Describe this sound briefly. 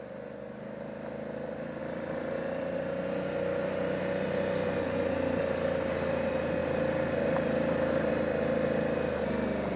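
2020 Honda Africa Twin's parallel-twin engine pulling steadily on a gravel trail.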